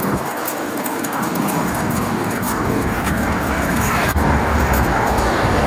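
Street traffic passing, with the footfalls of a large pack of leashed dogs walking on a concrete sidewalk. The traffic swells a little about four seconds in.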